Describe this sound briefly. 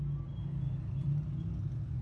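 Steady low rumble of background traffic.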